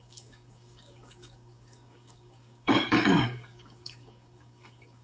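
Soft chewing and small mouth clicks from someone eating corn on the cob close to the microphone. About two and a half seconds in comes a short, loud two-part vocal sound from the eater.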